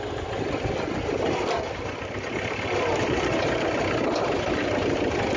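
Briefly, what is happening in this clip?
Mahindra tractor's diesel engine running as it tows a trolley loaded with stone, loud and steady when heard from the driver's seat.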